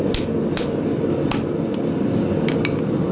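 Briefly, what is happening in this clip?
Hand hammer striking hot mild steel on an anvil as the wrapped eye of an axe body is bent closed.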